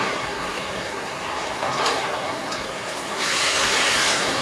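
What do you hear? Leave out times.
Freight train of tank wagons rolling past: a steady rumble and rush of wheels on rail, with sharp clicks and knocks as the wheels cross rail joints.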